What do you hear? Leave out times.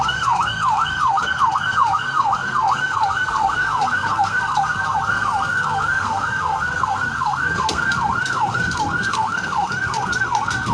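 Emergency vehicle siren in a fast yelp.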